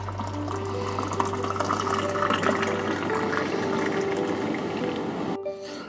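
Coffee poured from a French press into a ceramic mug: a steady splashing fill that stops suddenly about five and a half seconds in.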